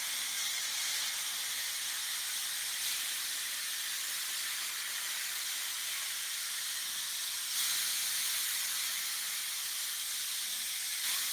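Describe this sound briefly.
Steam locomotive whistle sounding two blasts.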